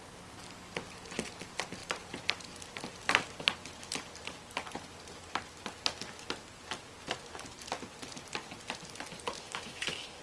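A Pomeranian's footsteps in dog booties on a hardwood floor: light, irregular clicks and taps, a few a second, with a louder clatter about three seconds in.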